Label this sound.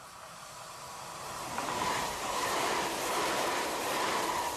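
train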